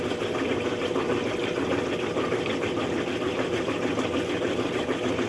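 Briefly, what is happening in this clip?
Maytag MVWP575GW commercial top-load washer spinning at speed in its drain-and-spin cycle, an even motor-and-tub hum with a steady whir. The load is a heavy hardback phone book, a deliberately unbalanced load, yet the spin runs steadily without knocking or banging.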